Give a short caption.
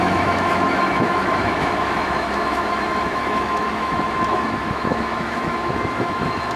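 EWS Class 66 diesel-electric locomotive, its EMD two-stroke V12 running, moving off light engine and drawing away, with a steady high whine over the engine sound that slowly fades as it recedes.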